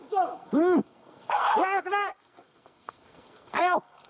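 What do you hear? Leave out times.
Hunting dogs barking in short groups of sharp barks, several times over, at an animal holed up in a den. A longer run of higher yelps comes later.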